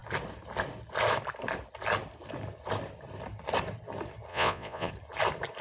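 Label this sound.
butter churn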